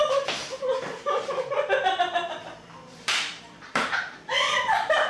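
Voices talking and laughing, with a single sharp slap about four seconds in.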